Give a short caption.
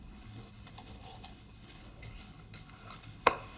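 A plastic roll tray and the wire racks of a food dehydrator being handled and set in place. There are a few separate sharp knocks and clatters.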